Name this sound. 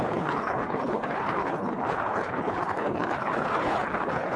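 road noise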